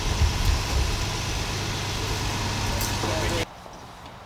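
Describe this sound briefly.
A city transit bus running at the kerb, a steady low rumble with uneven surges in the low end.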